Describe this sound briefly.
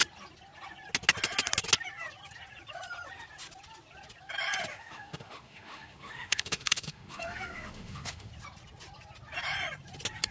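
Chickens clucking on and off. Scattered sharp knocks and taps from the bamboo being handled and fitted are the loudest sounds.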